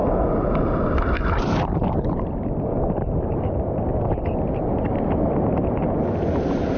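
Churning, rushing whitewater of a broken wave right at the microphone, muffled at first and turning brighter and hissier about six seconds in.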